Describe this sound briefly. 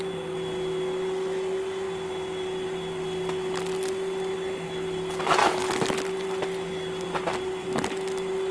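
Upright vacuum cleaner running steadily over carpet with a constant motor hum.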